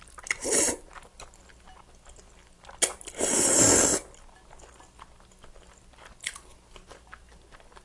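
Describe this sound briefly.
A person chewing spicy cold noodles (yeolmu bibim-guksu made with medium-thick wheat noodles) close to the microphone, with small wet chewing clicks throughout.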